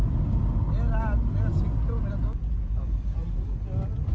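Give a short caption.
Steady low rumble of a moving car heard from inside the cabin: engine and road noise while driving.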